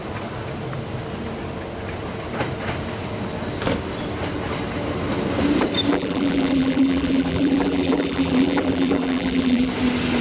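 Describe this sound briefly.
Kintetsu 5820 series electric train pulling slowly into a station: its wheels click over rail joints, growing louder as it comes alongside. A steady motor hum steps down in pitch as the train brakes.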